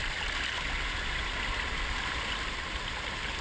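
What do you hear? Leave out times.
Soft, steady hiss of waves washing over a rocky shoreline.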